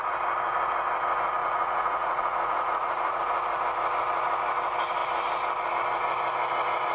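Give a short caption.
Train horn sounding a steady multi-note chord.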